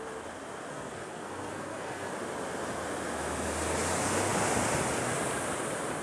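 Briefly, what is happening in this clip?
A car pushing through deep floodwater close by.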